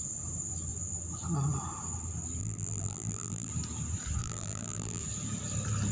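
Steady high-pitched chirring of crickets or similar insects, with a voice making two brief sounds, about a second in and near the end.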